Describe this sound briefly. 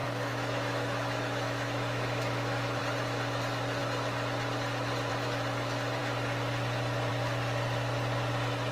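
Frankford Arsenal Case Trim and Prep Center's electric motor running steadily as brass cases are held to its spinning trim and prep tools.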